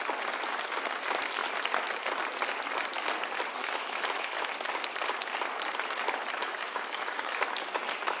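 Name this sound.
audience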